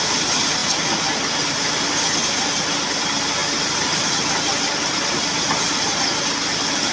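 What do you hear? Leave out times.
Large band saw driven off a Massey Ferguson 240 tractor's PTO, running steadily as wooden blocks are fed through the blade, with a constant high hiss over the steady run of the tractor's diesel engine.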